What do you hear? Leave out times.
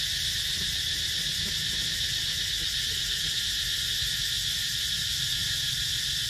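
Steady, unbroken chorus of insects, high-pitched and continuous, with a low rumble underneath.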